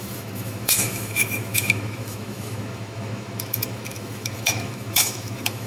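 Sharp metallic clicks and clinks of AR-15 fire control parts, the hammer, its spring and pin, being worked into an aluminium lower receiver by hand. The clicks come irregularly, several in a row about half a second in and a few more in the second half, the loudest near the end.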